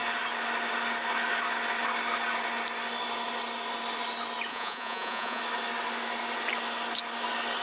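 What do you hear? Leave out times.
Grizzly G0555 14-inch bandsaw running and cutting a thick wood block: a steady machine hum with a blade whine.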